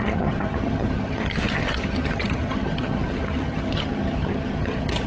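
A low steady hum with scattered light clicks, a few close together about one and a half seconds in and a sharper click near the end.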